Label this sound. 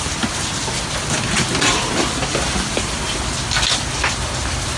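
rain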